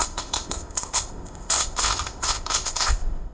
Sound effects > Objects / House appliances
CLOTHRip-Blue Snowball Microphone, CU Baseball Mitt, Velcro, Slow Nicholas Judy TDC
A slow baseball mitt velcro rip.
foley, velcro